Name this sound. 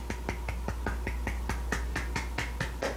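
clicks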